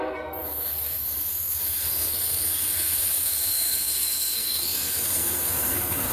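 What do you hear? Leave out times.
Diesel freight locomotive's air horn sounding the grade-crossing signal as the train approaches: the tail of a long blast.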